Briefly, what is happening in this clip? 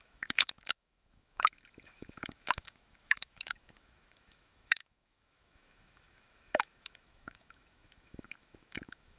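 Small sea waves sloshing and splashing against a camera floating at the water's surface.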